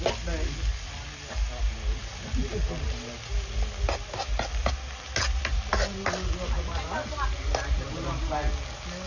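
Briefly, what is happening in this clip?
Food sizzling in hot oil in a steel wok while a metal ladle stirs it, scraping and clinking sharply against the pan.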